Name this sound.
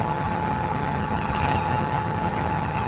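chirping animal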